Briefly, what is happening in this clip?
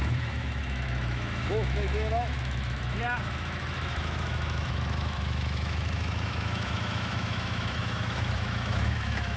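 1951 Douglas 90 Plus replica's 350cc flat-twin engine running, mostly at idle with the revs rising and falling now and then.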